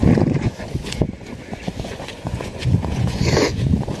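Booted footsteps crunching through deep snow, about half a dozen steps in a row.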